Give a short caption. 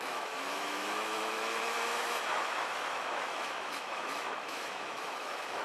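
Dirt bike engine pulling along a dirt trail under heavy wind rush on the mic, its revs rising several times as it accelerates.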